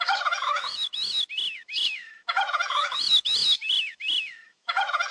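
Bird calls in three bouts of quickly repeated notes, each note rising and then falling in pitch, with short pauses between the bouts.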